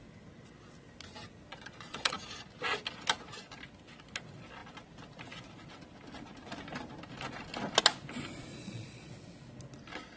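Hands working a flat ribbon cable loose from a laser printer's formatter board: scattered small clicks and rubbing, with two sharp clicks about eight seconds in.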